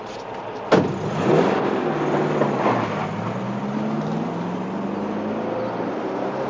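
A car door slams shut about half a second in, then the car's engine revs up and the car pulls away, its engine pitch climbing and then settling as it drives off and slowly fades.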